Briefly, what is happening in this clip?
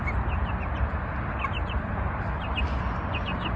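Chickens clucking in a pen.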